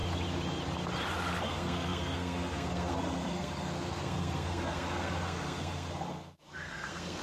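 A steady low hum, like a distant motor, runs under faint outdoor water sound. It drops out briefly near the end and then goes on more quietly.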